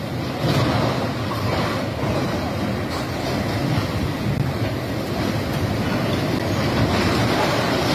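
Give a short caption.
Floodwater rushing into a tunnel portal: a loud, steady rumbling rush.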